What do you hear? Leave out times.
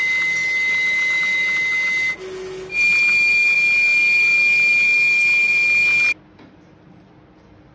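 Small DC electric motors of a handmade model excavator running in short separate spells, each a steady whine at its own pitch that starts and stops abruptly, some high and loud, one low and softer.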